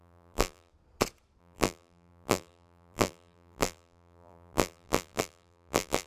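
Cybergun Colt 1911 green gas airsoft pistol firing about fourteen sharp shots, one a second or less apart at first, then faster, with several quick doubles near the end.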